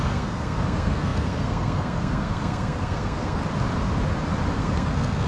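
Steady noise of ocean surf and wind on the microphone, heaviest in the low end, with a few faint ticks in the second half.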